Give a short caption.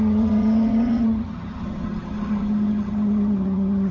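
BMW Z4 E85 engine through a straight-through exhaust, revs climbing steadily as it accelerates.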